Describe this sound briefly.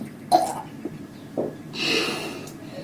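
A boy's harsh, breathy exhales and gasps in several separate bursts.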